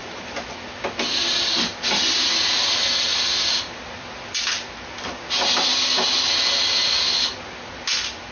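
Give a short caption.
Cordless drill driving screws into a wooden board.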